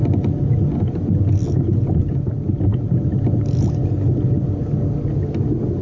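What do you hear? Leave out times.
Steady low rumble of water and hull noise on a kayak.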